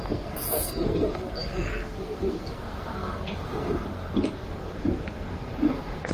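Birds calling: a pigeon cooing in short, low, repeated notes, with a few faint higher chirps from small birds.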